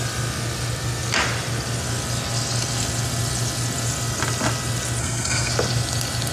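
Battered onion rings sizzling as they deep-fry in a pot of oil, over a steady low hum. Metal tongs make one sharp clack against the pot about a second in, and a few lighter taps later.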